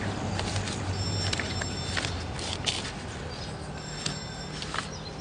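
Paper sandwich wrappers crinkling and rustling in the hands as two people eat, in scattered short crackles, over a low steady hum. A few faint high chirps are heard near the end.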